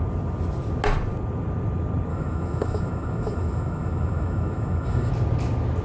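A single sharp knock about half a second in, then faint clicks and light rustling of hands handling a lidded cup on a wooden table, over a steady low hum.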